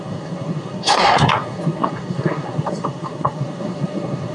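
Tornado foosball table in play: a loud clatter lasting about half a second, about a second in, with sharp knocks of ball, men and rods in it, then a few light scattered clicks.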